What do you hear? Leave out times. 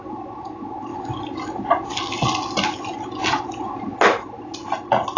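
Clear cellophane wrap being torn and crinkled off a boxed tea set: irregular crackles and rustles, over a steady low hum.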